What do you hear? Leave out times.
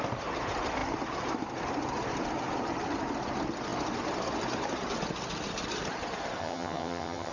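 Miniature ride-on steam locomotive hauling a passenger car, running steadily with a rapid, even clatter of exhaust beats and wheels on the track.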